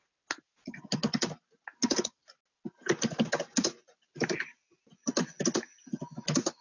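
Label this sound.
keyboard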